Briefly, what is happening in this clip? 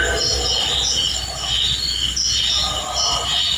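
Nighttime chorus of crickets and frogs.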